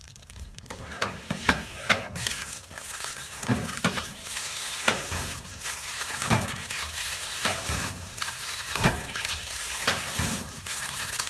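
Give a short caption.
A stream of water pouring onto a plastic mesh basket of toy trucks, splashing over the toys and spattering onto the grass.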